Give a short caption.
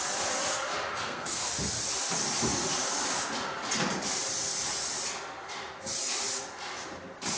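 Airless paint spray gun hissing as it sprays paint, in long steady spells broken by short pauses where the spray stops and restarts.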